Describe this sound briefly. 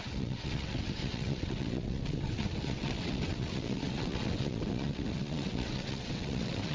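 Wind buffeting the microphone while riding fast down a groomed ski slope, together with the hiss of snow sliding under the rider.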